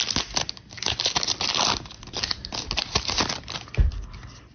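Foil wrapper of a Pokémon Shining Fates booster pack being torn open, with a dense run of sharp crackles for about the first two seconds, then quieter crinkling. A soft low thump about four seconds in.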